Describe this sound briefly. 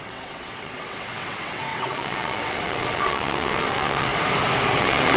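A train approaching along the line.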